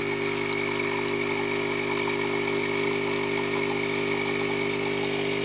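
De'Longhi Magnifica bean-to-cup espresso machine humming steadily while coffee streams from its twin spout into a mug.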